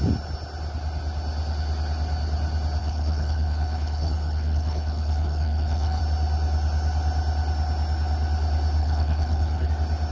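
RORO freight train's locomotive approaching in the distance: a steady low rumble with an even pulse and a steady engine hum above it, slowly growing louder. A short burst of low noise comes at the very start.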